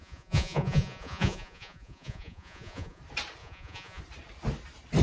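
Clothes hangers knocking and clattering on a wardrobe rail as clothes are pulled out: a quick cluster of knocks about a second in, then a few single knocks, the loudest near the end.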